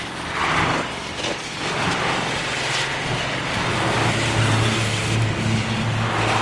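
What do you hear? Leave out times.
Steady engine hum of heavy machinery running, with noise over it and several irregular louder knocks and clanks.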